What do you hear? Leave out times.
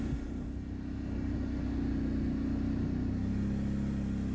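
ATV engine running at high revs under steady throttle.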